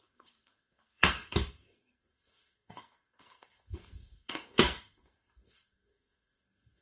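A few sharp knocks and clunks of hard objects being handled and set down: two close together about a second in, then a couple more around four to five seconds in, with fainter taps between.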